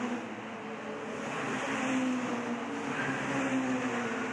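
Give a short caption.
Several Mitjet race cars passing one after another, their engines running hard at high revs.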